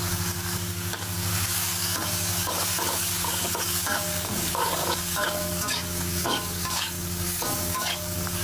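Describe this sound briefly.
Stir-frying in a wok: food sizzling steadily while a metal spatula scrapes and knocks against the wok, busiest in two spells, over a steady low hum.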